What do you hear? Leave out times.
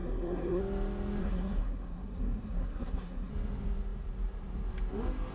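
Audi R8's engine accelerating through the gears, heard from the open cabin with the roof down.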